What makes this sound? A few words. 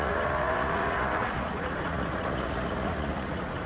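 car engine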